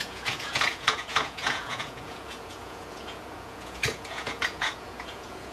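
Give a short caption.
A knife cutting through a club sandwich on an onion roll with bacon and lettuce.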